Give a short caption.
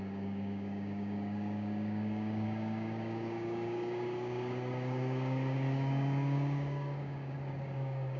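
BMW S1000XR's inline-four engine pulling in sixth gear at low rpm, its pitch rising and falling slowly several times as the throttle is opened and eased.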